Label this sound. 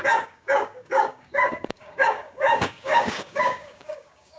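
dog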